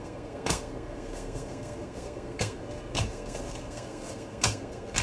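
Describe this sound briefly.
A stack of baseball trading cards flipped through by hand, one card slid off the next.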